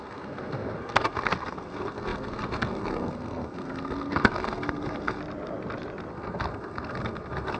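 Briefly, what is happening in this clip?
Superpedestrian electric scooter in motion: steady wind and tyre rumble, with frequent sharp knocks and rattles as it rolls over bumps in the pavement. A faint whine rises and falls a few times.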